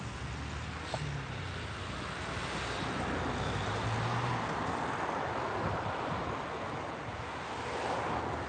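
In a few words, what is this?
lorry engine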